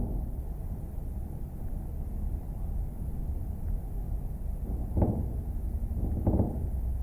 Working metallic watertower. Recorded with a pair of contact mics and geophone.